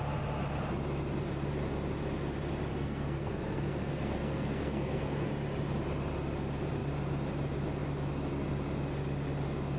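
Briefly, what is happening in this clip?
Piper PA-28 Cherokee's piston engine and propeller droning steadily inside the cockpit cabin on approach.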